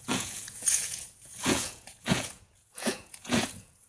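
Greater Swiss Mountain Dog digging in garden soil: its front paws scrape and rake the dirt in a run of repeated strokes, about two a second, thinning out near the end.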